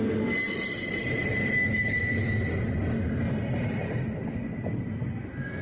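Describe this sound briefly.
Double-stack intermodal well cars rolling past close by: a steady rumble and rattle of steel wheels on rail.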